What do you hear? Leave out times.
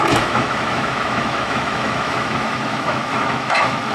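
Heavy diesel engine idling steadily, from the truck or the excavator loaded on it.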